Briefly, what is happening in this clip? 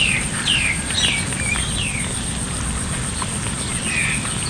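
Small birds chirping on and off over a steady low outdoor rumble.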